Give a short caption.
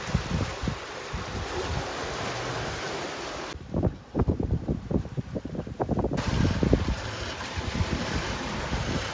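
Wind buffeting the microphone and water rushing along a sailboat's hull while it sails in open water. The sound comes in several short clips that change abruptly.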